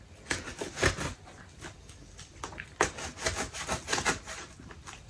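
Scissors scoring and scraping through packing tape on a cardboard box, with irregular scratches and light taps on the cardboard that come thicker from about halfway through.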